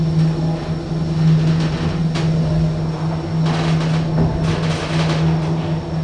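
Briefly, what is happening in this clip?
KONE EcoDisc gearless traction lift travelling down a floor, heard from inside the car: a steady low motor hum with ride noise.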